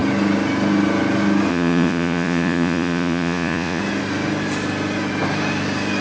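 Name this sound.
vacuum pump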